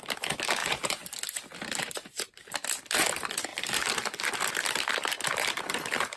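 Shiny foil packaging bag crinkling as it is handled and opened by hand: a continuous crackly rustle, loudest about halfway through.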